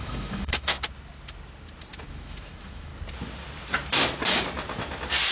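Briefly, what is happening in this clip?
Metal clicks, clinks and short scrapes from a hex key working the blade-clamp screws of an old Hitachi electric planer's cutter drum, with the drum and loose bolts knocking on a metal workbench. A few sharp single clicks stand out, over a low steady hum.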